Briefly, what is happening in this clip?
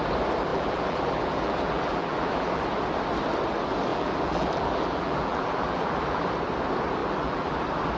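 Steady, even rushing noise with no rise and fall, like constant surf or pink noise: the masking bed of a subliminal audio track.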